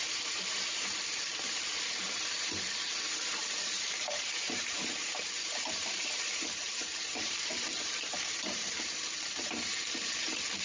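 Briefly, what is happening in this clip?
Pork chops sizzling in oil in a frying pan as they brown toward golden, with small clicks and scrapes of a wooden utensil turning them.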